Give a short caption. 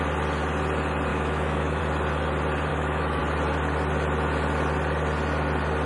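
Kubota L4701 tractor's four-cylinder diesel engine running steadily under load while skidding a log, heard up close from the tractor.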